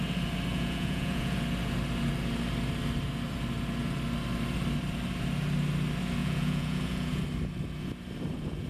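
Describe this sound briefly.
1991 GMC TopKick's 6.0-litre gas V8 engine running steadily while its PTO-driven hydraulics raise the dump flatbed. It wavers in pitch briefly.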